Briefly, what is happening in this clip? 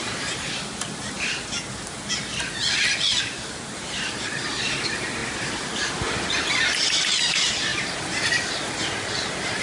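White-throated magpie-jays calling.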